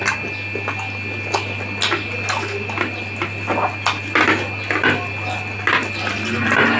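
Close-up eating sounds: fingers mixing rice and pork curry on a plate, with short wet clicks and smacks. A low drawn-out call rising in pitch begins near the end.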